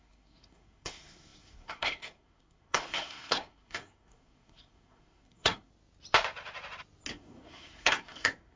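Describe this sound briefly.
A coin dropping into a coin-operated novelty machine and moving through its mechanism.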